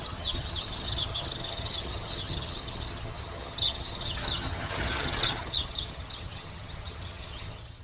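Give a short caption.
Birds chirping in short rapid calls over a low steady outdoor rumble.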